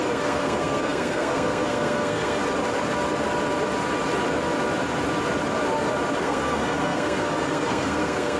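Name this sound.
electric locomotive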